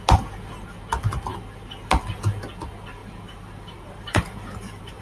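Computer keyboard being typed on: a few scattered keystrokes rather than a steady run, the sharpest about a third of a second in, around two seconds in, and a little after four seconds.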